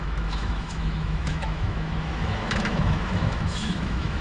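Clicks and knocks of someone handling trim parts and moving about inside a car cabin, over a steady low rumble. The loudest knock comes about three seconds in.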